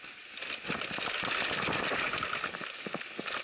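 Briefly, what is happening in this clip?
Dense crackling and rattling from an electric scooter riding over a rough, sandy dirt track: grit and bumps under the tyres and the jolting camera.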